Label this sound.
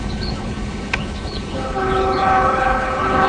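train horn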